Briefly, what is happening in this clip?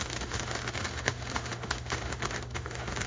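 Plastic potato chip bag crinkling with rapid, irregular small crackles as a kitten noses and licks into it, over a steady low hum.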